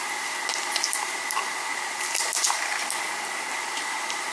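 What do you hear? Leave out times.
Small, irregular clicks and crackles of Kapton tape being picked at with a fingernail and peeled off the wire leads of a lipo battery pouch.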